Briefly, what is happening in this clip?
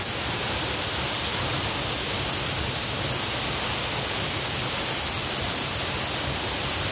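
Federal Falls, a tall plunge waterfall in heavy flow after a wet winter, with water crashing down the cliff as a loud, steady rush.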